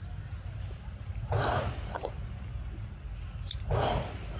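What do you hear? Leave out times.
A macaque biting and tearing a green plant stalk.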